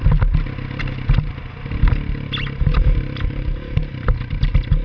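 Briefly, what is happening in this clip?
Dirt bike engine running and revving as it is ridden over a rough dirt track, heard from a helmet-mounted camera, with rattling knocks from the bumps.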